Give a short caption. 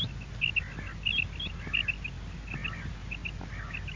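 Game bird calling over and over in short, high chirping notes.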